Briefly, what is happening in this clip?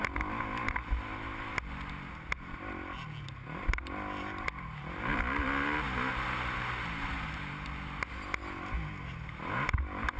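Yamaha motocross bike's engine under hard riding on a dirt track, revving up and dropping back again and again through turns and over bumps. Wind rushes over the helmet-mounted camera, with occasional sharp knocks.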